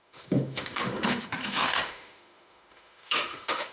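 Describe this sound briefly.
Small steel rifle trigger-group parts clinking and being handled.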